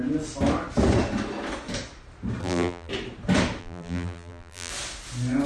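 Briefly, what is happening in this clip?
Rummaging through storage: scattered knocks and clatters.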